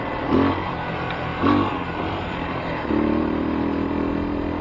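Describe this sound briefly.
Engine running steadily.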